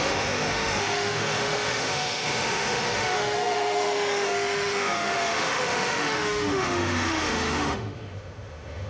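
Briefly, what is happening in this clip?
Pickup truck's small-block gas V8 running hard at high revs while pulling a weight sled. The revs sag gradually as the engine bogs down under the load.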